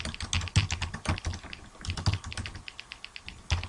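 Computer keyboard typing: a quick, uneven run of keystrokes.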